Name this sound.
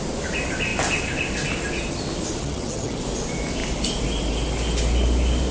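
ambient noise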